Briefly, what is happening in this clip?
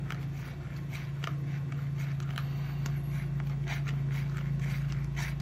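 Small plastic scoop stirring flavour powder into water in a plastic tray, giving faint irregular scrapes and clicks against the plastic, over a steady low hum.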